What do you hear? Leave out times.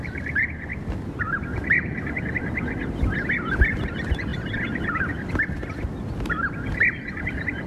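Several European bee-eaters calling: many short, rolling calls in quick succession, overlapping one another.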